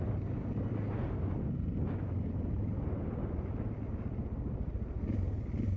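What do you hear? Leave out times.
Suzuki DR650's single-cylinder four-stroke engine running steadily while the bike is ridden along a dirt and gravel track.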